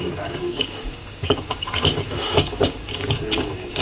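Hard plastic parts of a small Transformers figure clicking and knocking together as it is handled, a few sharp clicks spread out and spaced apart.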